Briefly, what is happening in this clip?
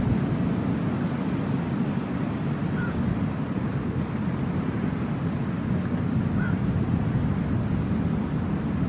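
Steady rumble of ocean surf and wind.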